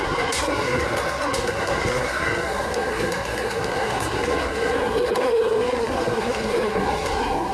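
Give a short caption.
Yamanote Line E235-series electric train braking into a station: the traction motors' inverter whine falls slowly in pitch over wheel and rail rumble.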